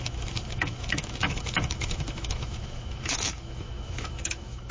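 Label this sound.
ignition coil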